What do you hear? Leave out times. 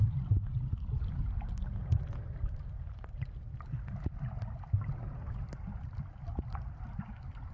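Muffled underwater sound picked up by a submerged camera.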